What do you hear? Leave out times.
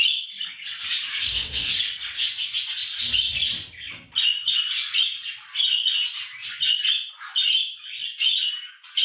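Budgerigar chatter.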